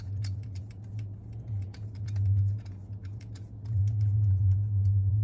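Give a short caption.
Light metallic clicks and scrapes of aluminium Autolite 2100 carburetor parts being handled and fitted together with a small screwdriver, over a steady low hum.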